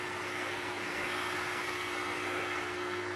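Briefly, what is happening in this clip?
Wall-mounted hose-type hair dryer running: a loud, steady rush of blown air with a constant motor tone underneath.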